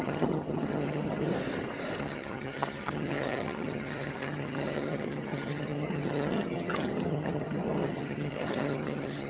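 Mountain bike riding fast down a rocky dirt trail: knobby tyres rolling over dirt and rock in a steady rush of noise, with a few sharp clicks and knocks from the bike over rough ground.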